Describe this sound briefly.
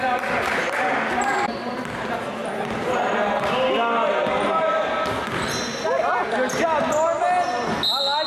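Basketball game in a gymnasium: a ball bouncing on the hardwood court amid players' and spectators' shouting voices, with the hall's echo.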